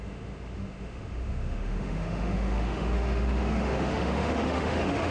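2008 Hummer H3's 3.7-litre inline-five engine, heard from the driver's seat, being revved slowly up from idle and getting steadily louder.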